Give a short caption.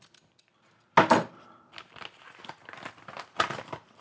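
Padded mailing envelope being peeled open by hand: faint, intermittent crinkling and tearing of paper and plastic.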